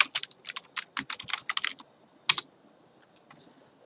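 Typing on a computer keyboard: a quick run of keystrokes for about two seconds, then one louder click about two and a half seconds in.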